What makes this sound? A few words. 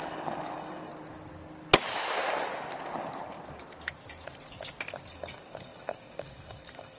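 gunshot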